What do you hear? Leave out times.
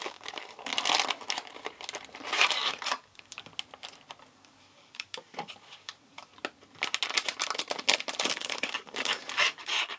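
Packaging being handled during an unboxing: cardboard box handling.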